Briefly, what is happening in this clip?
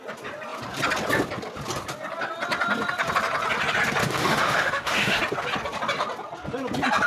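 Brown laying hens clucking and squawking in alarm as they are caught by hand, with wings flapping and scuffling in between.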